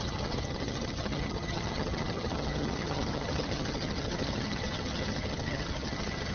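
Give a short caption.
Loud, steady aircraft engine noise with a thin, high, steady whine running through it.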